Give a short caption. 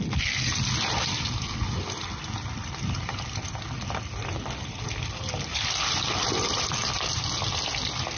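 Peeled hard-boiled eggs frying in well-heated oil in an iron wok, with a steady sizzle.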